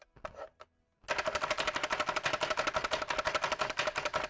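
Small garlic chopper chopping garlic cloves: after a few light clicks, a loud, fast, even rattle starts a little over a second in and runs for about four seconds before cutting off suddenly.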